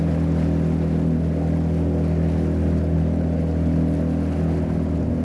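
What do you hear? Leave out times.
A small boat's motor running at a steady speed, an unchanging hum with no rise or fall in pitch.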